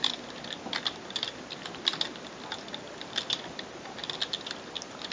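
Computer keyboard typing: irregular key clicks, some in quick runs.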